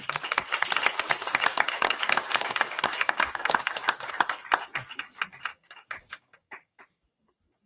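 A small group applauding in a small room: dense clapping that thins out to a few scattered last claps and stops about seven seconds in.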